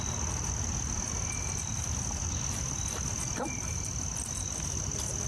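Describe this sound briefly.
Steady high-pitched chirring of crickets.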